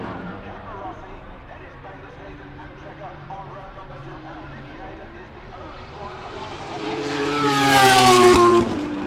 British Motorcycle Grand Prix 2004 ... qualifying part two ... one point stereo mic to minidisk ...